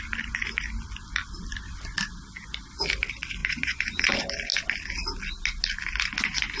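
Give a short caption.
Plastic syringe stirring thick hand-rearing formula paste in a small plastic cup.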